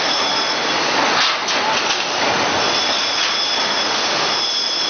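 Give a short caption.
Automatic copper tube straightening and cutting machine running.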